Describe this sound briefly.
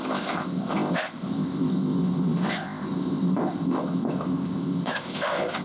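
Standing BR Standard 4MT 2-6-4T steam tank locomotive, hissing and rumbling steadily. Over it come about eight sharp metal-on-metal clanks from the fireman's coal shovel on the footplate as he fires the engine.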